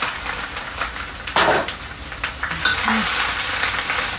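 Bok choy sautéing in hot oil in a pot, sizzling steadily as it is stirred, with a few sharper scrapes and knocks of the utensil against the pot.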